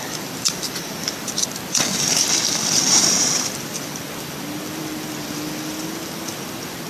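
Matches struck on a matchbox: three sharp strikes about a second and a half apart, the third catching and flaring with a hiss for a second or two.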